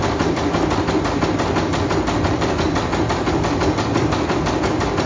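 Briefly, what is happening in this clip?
Portable computerized embroidery machine stitching a design, its needle running in a fast, even rattle of stitches.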